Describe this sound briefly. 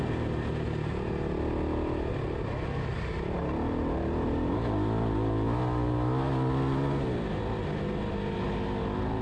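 FPV quadcopter's brushless motors and propellers whining, the pitch rising and falling again and again as the throttle changes.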